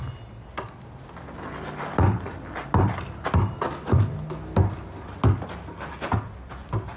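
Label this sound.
basketball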